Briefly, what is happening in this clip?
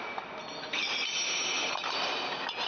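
Heavy iron discs cut into faces, piled loose on a floor, clanking and clinking against one another as they are walked over. The metallic jangle runs without a break, with sharp clanks and a high ringing through it.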